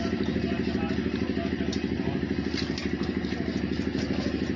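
Motorcycle engine idling steadily, an even, rapid putter at a constant speed.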